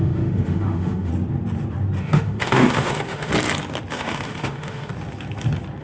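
Plastic mailer bag crinkling and rustling as it is handled, in a loud burst of crackles about two to three and a half seconds in, over a low rumble that fades away.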